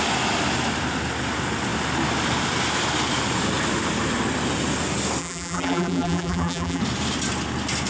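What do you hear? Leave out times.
Crushed stone sliding and pouring off the raised bed of a tipper truck: a steady rushing hiss over the low, even hum of the truck's engine running.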